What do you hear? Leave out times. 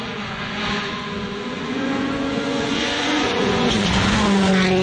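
A rally car's engine approaches at speed, its note climbing as it comes closer.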